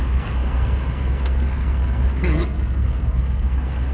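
Volkswagen Santana's engine running with road rumble, heard from inside the cabin as a steady low drone.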